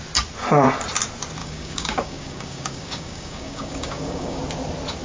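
Small plastic clicks and taps of a webcam's suction-cup base and cable being pressed and handled on a tabletop, with a short falling sound about half a second in.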